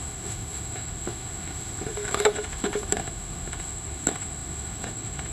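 Insects trilling in one steady high tone, with scattered soft clicks and smacks from a baby monkey sucking its fingers, and a brief low squeak near the middle, the loudest sound.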